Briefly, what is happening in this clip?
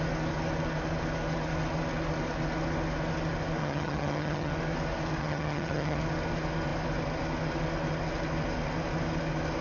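Milling machine running at about 340 rpm.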